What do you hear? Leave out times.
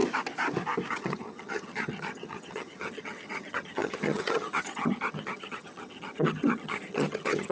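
Labrador retriever puppies panting, with many small clicks and taps.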